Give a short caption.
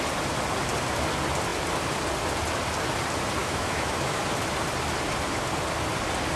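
Steady, even hiss like falling rain, unchanging in level.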